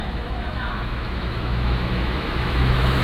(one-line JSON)
{"title": "湖西村, Huxi Township - In the street", "date": "2014-10-21 12:46:00", "description": "In the street, Traffic Sound, next to the convenience store", "latitude": "23.58", "longitude": "119.66", "altitude": "8", "timezone": "Asia/Taipei"}